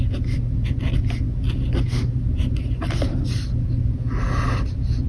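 A pen writing letters on paper: a run of short, faint scratching strokes, one after another.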